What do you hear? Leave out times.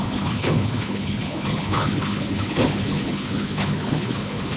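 Closed-end plastic zipper slider mounting machine running.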